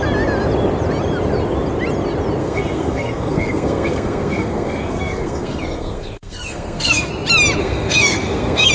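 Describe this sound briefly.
Gulls calling: bursts of several quick, high calls, each falling in pitch, with fainter calls scattered between, over a steady background rush.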